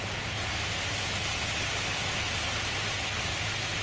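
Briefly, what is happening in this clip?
Steady, even hiss of outdoor ambient noise with a low hum beneath it, unchanging throughout, with no distinct knocks or other events.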